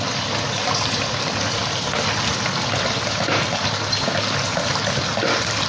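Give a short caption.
Aluminium pot of meat and vegetable soup sizzling steadily on a stove, with scattered clinks and knocks of a spoon against the pot as leafy greens are stirred in.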